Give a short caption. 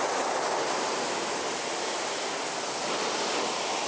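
High-pressure washer jet hissing as it sprays the car's bodywork, rinsing off the hand-wash shampoo.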